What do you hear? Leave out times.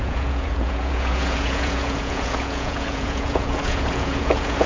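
Mercury outboard motor running steadily as the boat moves through choppy water, with wind on the microphone and water washing along the hull.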